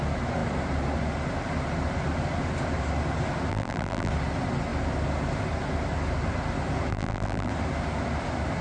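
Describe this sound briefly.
Scania DC09 five-cylinder diesel engine (280 hp, Euro 6) of a Scania K280UB city bus running under way, heard inside the passenger cabin from the rear seats: a steady low engine drone mixed with road and body noise.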